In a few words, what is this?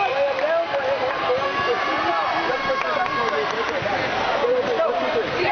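basketball game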